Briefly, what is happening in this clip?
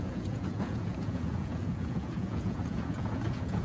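Jaw rock crusher running under load: a steady heavy machine din, with many sharp cracks and knocks of stone breaking and grinding between the jaws.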